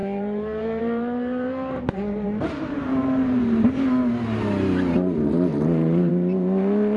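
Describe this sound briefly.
Rally cars taken one after another through a tight tarmac bend, their engines revving up and falling back through the gears, with tires squealing.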